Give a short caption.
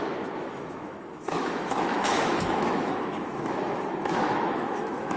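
Tennis rally in a large indoor hall.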